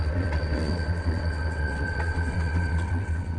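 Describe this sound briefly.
Freight train of double-stack intermodal well cars rolling past close by: a steady low rumble of steel wheels on rail with repeated clicks of wheels over rail joints. A thin, steady high-pitched squeal of wheel flanges runs over the rumble.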